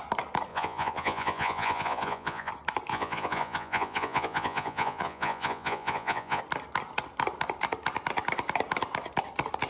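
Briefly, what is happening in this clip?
Raw eggs being beaten by hand with a metal spoon in a plastic food container.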